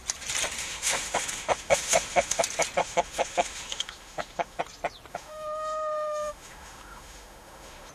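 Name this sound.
chicken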